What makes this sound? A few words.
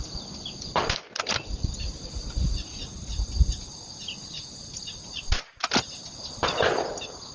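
rifle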